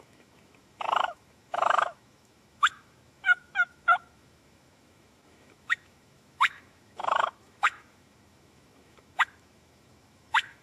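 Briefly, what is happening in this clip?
Turkey calls: single sharp clucks and short runs of yelps, in quick series of three and five notes, with a few longer, fuller calls between them. The calls come in spells with pauses between.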